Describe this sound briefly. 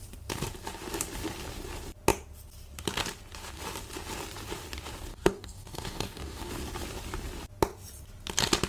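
Hands crushing and crumbling blocks of dyed gym chalk (magnesium carbonate) into powder: dry crunching with many short, crisp cracks at irregular intervals.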